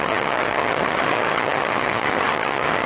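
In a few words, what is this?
waterfall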